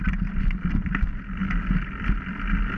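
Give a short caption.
Mountain bike riding fast over a rough dirt trail, heard through a camera mounted on the bike: a steady rumble and rush of trail vibration and wind, broken by frequent sharp knocks and rattles as the bike hits bumps, roots and sticks.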